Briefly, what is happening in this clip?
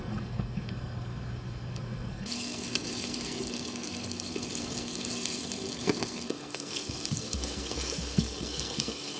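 Egg batter frying in a square nonstick egg-roll pan while a rolled omelette is folded over with a spatula and chopsticks: steady sizzling with sharp clicks and taps of the utensils against the pan.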